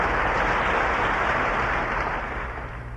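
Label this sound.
applause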